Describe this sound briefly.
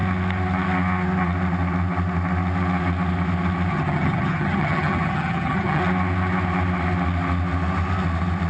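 The four Turnigy 2217 1050kv brushless outrunner motors of a homemade quadcopter, spinning 10x4.5 slow-fly propellers in flight. They make a loud, steady hum of several pitches that waver slightly, heard from the GoPro mounted on the craft.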